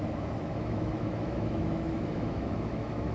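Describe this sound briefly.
Steady low mechanical hum and rumble.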